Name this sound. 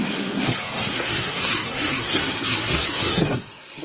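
electric drill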